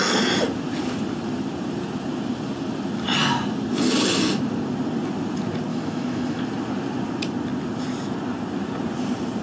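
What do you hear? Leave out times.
A woman's smoker's cough.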